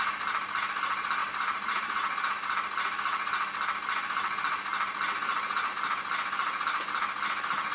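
LokSound micro sound decoder in a Bachmann 45-tonner model locomotive playing its diesel engine idle through a small 13 mm speaker: a steady, even rhythmic chugging with hiss, thin and tinny.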